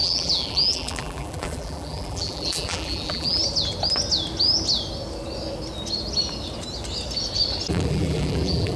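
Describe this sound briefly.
Small birds chirping in the woods.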